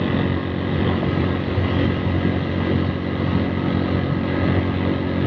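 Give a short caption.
A vehicle's engine running steadily at cruising speed, heard from on board.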